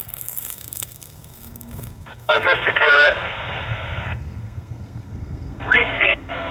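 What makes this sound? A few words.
radio scanner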